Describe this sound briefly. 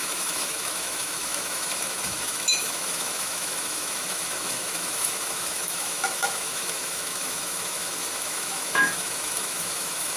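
Potato and tomato masala sizzling steadily in a nonstick pot.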